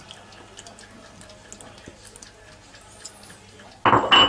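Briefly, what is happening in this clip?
Cooking oil poured from a mug into a glass bowl of grated carrot batter: a faint liquid trickle with small scattered clicks.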